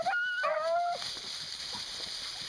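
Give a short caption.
A pack of beagles baying and yelping together, many voices overlapping, as the hounds work a scent trail.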